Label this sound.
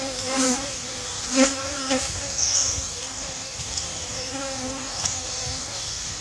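insect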